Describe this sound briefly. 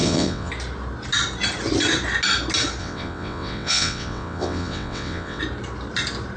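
Forks and spoons clinking and scraping on dinner plates as people eat: short, sharp clinks at irregular intervals.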